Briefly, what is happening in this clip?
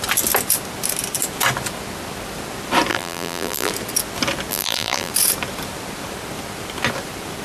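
Metal bar clamps clicking and clattering as they are handled, slid shut and tightened onto a small wooden workpiece. The clicks come in irregular bursts.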